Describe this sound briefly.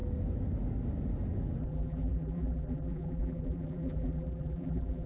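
Airbus A320 cabin noise heard from a window seat: a steady low rumble of the jet's engines and airflow.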